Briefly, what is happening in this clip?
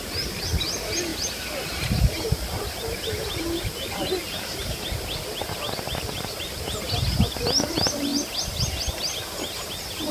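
Birds chirping faintly in quick runs of short rising notes, against a low outdoor background rumble.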